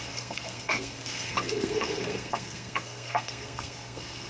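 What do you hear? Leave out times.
Julienned ginger sizzling in hot oil in an aluminium wok while a wooden spatula stirs it, tapping and scraping against the pan a dozen or so times at irregular intervals, over a steady low hum.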